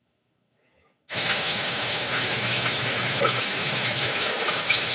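Dead silence for about a second, then a tap comes on suddenly and runs steadily into a bathroom sink.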